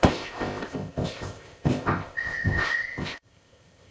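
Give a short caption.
Irregular knocks and rustling handling noise.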